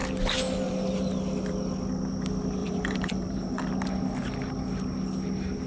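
A cast with a baitcasting reel: a sharp click, then the spool whirring and slowing in pitch as line pays out, followed by scattered light clicks of the reel during the retrieve. Under it runs a steady electric hum from the boat's trolling motor.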